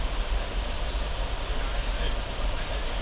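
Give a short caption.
Interior running noise of a Class 334 electric multiple unit: a steady rumble and rush throughout.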